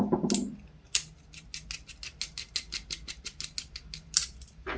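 Hand hex driver winding small 3 mm Allen bolts into an airsoft gearbox's motor plate: a quick run of light, even clicks, about five a second, with a couple of dull knocks near the end.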